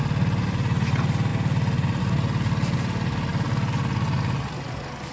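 Small outboard motor running steadily, pushing an inflatable boat; its sound drops sharply about four and a half seconds in.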